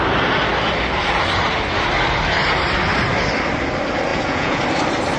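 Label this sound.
aircraft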